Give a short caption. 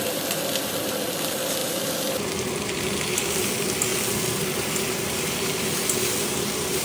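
Bok choy sizzling steadily as it is stir-fried in a stainless steel pan, with scattered light clicks of chopsticks and a wooden spatula turning the leaves.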